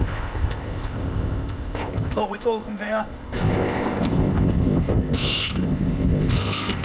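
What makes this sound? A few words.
fishing reel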